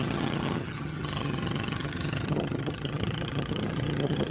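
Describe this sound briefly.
Vehicle engine running steadily as it drives along, a continuous rumble with a faint steady whine above it.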